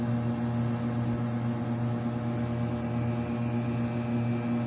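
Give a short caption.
Beckman J2-21 refrigerated centrifuge spinning its rotor, a steady machine hum with a strong tone that slowly drops in pitch as the rotor slows from about 17,500 to about 14,500 rpm.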